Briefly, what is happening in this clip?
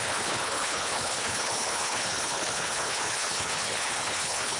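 Steady rushing of a mountain stream cascading over boulders below a waterfall, an even, unbroken noise.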